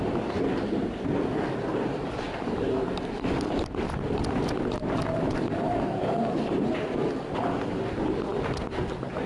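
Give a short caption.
Close-up handling and movement noise from players' gear and clothing against the camera, with muffled voices in the background.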